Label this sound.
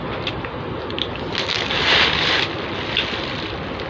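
paper wrapper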